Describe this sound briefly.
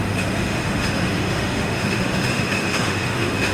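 Bottling-line mesh conveyor running steadily, its motor humming with a steady high whine over it, while the glass jars riding it clink sharply now and then.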